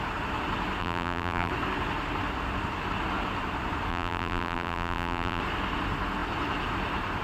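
Truck-mounted mobile crane's diesel engine running steadily.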